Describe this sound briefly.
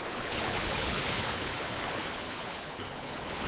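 Ocean surf breaking and washing against a rocky sea cliff.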